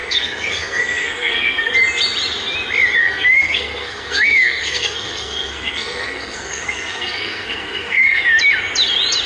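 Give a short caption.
Small birds chirping and calling over and over in short, separate notes.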